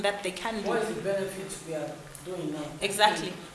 VHS, Hamm, Germany - Everyone has something to give...
Yvonne's speech: how can we empower ourselves as women....?!
Yvonne Makopa is board member of Yes-Afrika e.V.
July 2014